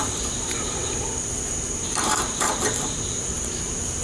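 Light clicks and taps of a steel combination square and a marker against a steel flat bar on a metal work table, a couple of them about two seconds in, over a faint steady high-pitched whine.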